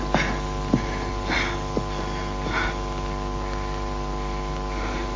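Steady electrical mains hum, a buzz with a stack of even overtones, with a few faint short sounds over it.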